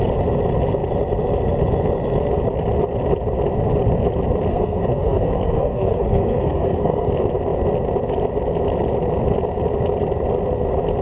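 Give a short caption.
Steady, loud wind rushing over the camera's microphone on a road bike descending at speed, with a low rumble underneath.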